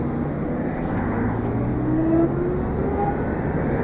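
Zero SR electric motorcycle riding: steady wind and road rumble, with a faint motor whine that rises in pitch around the middle as it picks up speed.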